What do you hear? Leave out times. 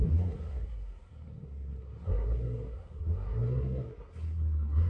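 BMW F10 535i's turbocharged straight-six, breathing through an Armytrix valvetronic exhaust, revved while parked.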